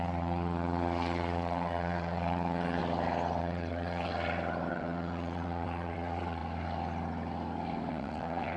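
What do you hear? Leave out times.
Cessna 172RG Cutlass's four-cylinder Lycoming engine and propeller running.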